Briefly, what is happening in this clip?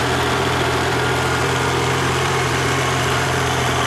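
Tractor engine running steadily at idle.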